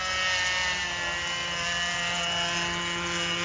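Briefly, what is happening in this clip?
Radio-controlled model autogyro (a profile-scale Kellett) flying overhead, its motor giving a steady whine of several tones that shifts slightly in pitch as it flies.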